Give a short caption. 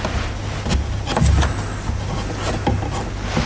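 Hands handling a rubber vacuum hose against a plastic intake manifold: scattered light knocks and clicks.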